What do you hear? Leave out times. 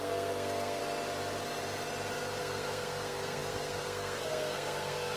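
An engine idling steadily.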